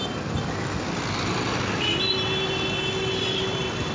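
Street traffic: the engines of passing auto-rickshaws and motor scooters run close by. Midway a horn sounds once, held for about a second and a half.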